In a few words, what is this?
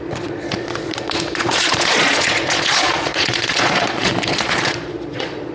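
card pack wrapper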